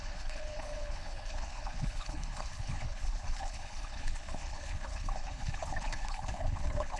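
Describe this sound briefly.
Water sloshing and gurgling heard through an underwater camera.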